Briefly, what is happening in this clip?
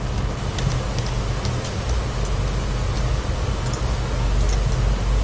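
Computer mouse clicking: scattered light, irregular clicks over a steady low hum.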